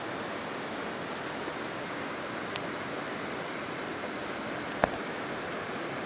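Steady rush of flowing river water, with two short sharp clicks, about three and five seconds in, the second the louder.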